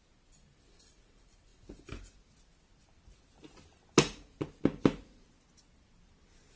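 Wooden boards and strips knocking against each other and on a work surface as they are handled: a light knock about two seconds in, then four sharp knocks in quick succession about four seconds in.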